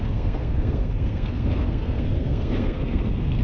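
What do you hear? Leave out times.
A mountain bike riding a dirt and gravel trail, with wind buffeting the rider's camera microphone, tyres crunching and the bike rattling over bumps and roots.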